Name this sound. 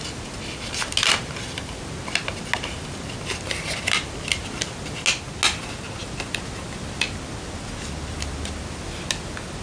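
paper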